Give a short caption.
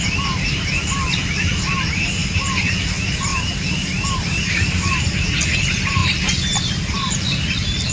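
Wild birds calling.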